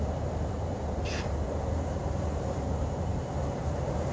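Steady low drone of the river cruise ship's engines, with one brief hiss about a second in.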